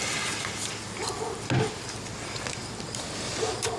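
Snap ring pliers working at a piston-pin retaining clip in an old cast piston: small metal clicks and scrapes, with one sharp click about one and a half seconds in.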